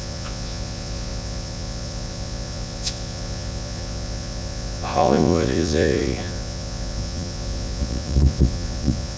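Steady electrical mains hum, a low drone with several higher overtones. A few words of speech break in about four and a half seconds in, and a few short knocks come near the end.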